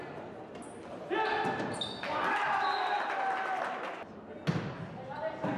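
Volleyball rally in a large gym: a few sharp slaps of the ball being hit, short high squeaks of sneakers on the court floor, and players' and spectators' voices calling out.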